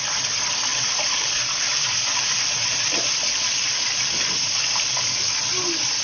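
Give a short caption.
Vinegar-marinated flying fish sizzling in hot oil in a frying pan.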